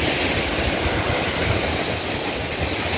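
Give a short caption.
Ocean surf breaking and washing over rocks in repeated surges, with wind buffeting the microphone.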